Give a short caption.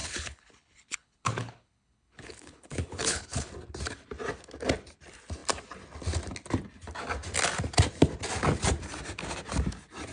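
Cardboard packaging handled by hand: cardboard inserts scraping, rustling and tearing.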